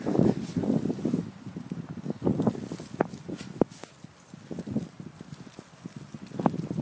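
Irregular crunching and knocking in fresh snow, coming in uneven bursts about once a second, mixed with sharp clicks of handling noise from a handheld camera.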